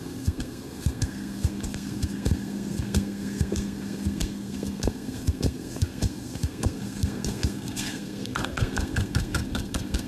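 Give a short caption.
Hand massage on a man's neck: scattered soft taps and skin sounds as fingers press and work the neck.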